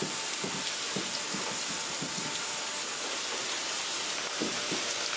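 Steady hiss of water spraying at an automatic train-washing plant.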